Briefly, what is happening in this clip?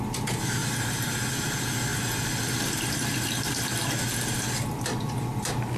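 Stainless-steel drinking fountain running while someone drinks from it.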